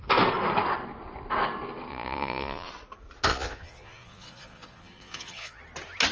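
A stunt scooter on concrete: a sharp clack as it lands, then its wheels rolling and scraping. Two more sharp landing impacts follow, one about three and a half seconds in and one near the end.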